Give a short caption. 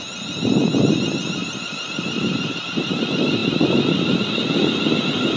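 Class 350 Desiro electric multiple unit pulling away and accelerating: a whine from its traction equipment rises slowly in pitch over the rumble and knocks of its wheels on the track. The sound builds, holds.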